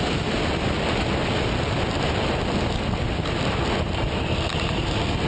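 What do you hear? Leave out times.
Loud, steady wind rush on the microphone of a camera on a moving motorcycle, with the bike's engine and road noise mixed in underneath.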